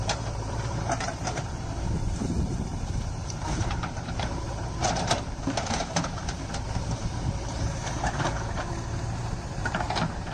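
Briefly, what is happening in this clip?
JCB backhoe loader's diesel engine running steadily while it digs, with stones and soil clattering now and then as the bucket scrapes and drops rubble.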